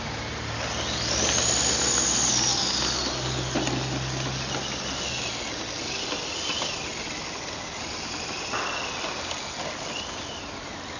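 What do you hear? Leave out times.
Small radio-controlled 6x6 pickup truck's electric drive motor and gears whining, the pitch rising and falling several times as the throttle is worked.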